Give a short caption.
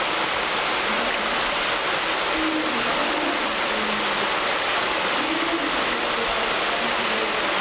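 Water pouring steadily in a wide sheet from an aqueduct trough under a footbridge and splashing into the canal below, a constant rushing splash.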